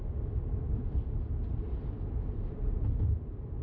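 Steady road and tyre rumble heard from inside a moving car's cabin at cruising speed, with a slightly louder bump a little past two and a half seconds in.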